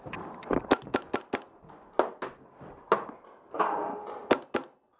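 Milsig M-series mag-fed paintball marker firing about a dozen sharp pops in quick, irregular groups.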